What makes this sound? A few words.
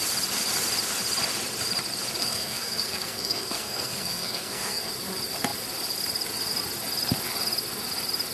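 insects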